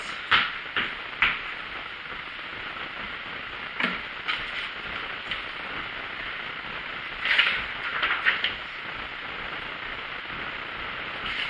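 Steady hiss of room noise with scattered soft, short sounds of a person doing jumping jacks: sneakers landing on a rug and heavy breaths, a few in the first second or so and a small cluster past the middle.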